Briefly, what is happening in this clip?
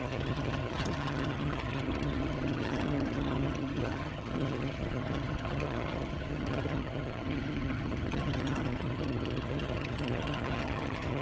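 Wind rushing over the camera microphone as a Diamondback mountain bike rolls fast down a dirt trail, with tyres on packed dirt, a low rumble from the rough ground and the odd knock and rattle of the bike over bumps.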